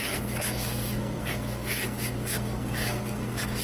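Marker pen drawing lines on paper: a string of short, irregular scratching strokes, about two a second, over a low steady hum.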